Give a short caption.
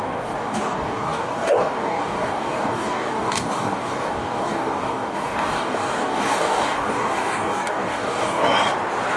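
Steady outdoor background noise with a few faint clicks.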